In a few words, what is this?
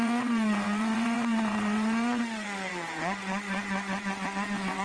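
moped engine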